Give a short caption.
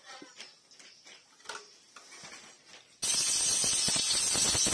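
Compressed-air blow gun hissing steadily as it blows out a motorcycle fuel pump assembly.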